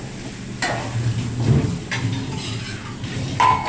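A steel ladle knocking and scraping in a steel kadai as rice roasted in its tempering is stirred. Near the end comes one loud, ringing clank of metal on metal.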